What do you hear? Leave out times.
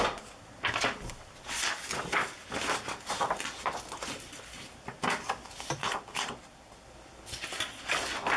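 Handheld adhesive tape gun run in a series of short strokes across paper, its mechanism rattling, mixed with paper being shuffled and pressed down.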